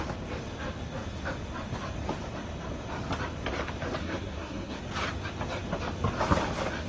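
Entlebucher mountain dog panting hard in quick breaths while nosing a basketball along concrete, the ball scuffing and bumping on the ground.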